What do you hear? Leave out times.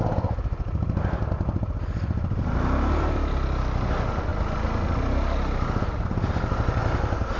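Motorcycle engine running at low speed over a slick, muddy track, with a steady pulsing drone.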